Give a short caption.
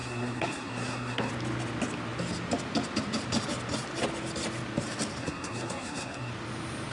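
Light rubbing and scattered small taps of a paintbrush working paint wash onto balsa-wood trim and handling a painted dollhouse, over a steady low hum.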